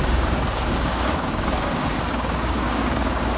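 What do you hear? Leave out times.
V-22 Osprey tiltrotor flying overhead with its proprotors tilted up, its twin rotors giving a loud, rapid, steady beat under engine noise.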